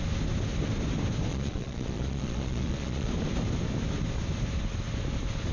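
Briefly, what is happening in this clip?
Steady wind buffeting the microphone on a motorboat under way, over the drone of its engine and the rush of its wake.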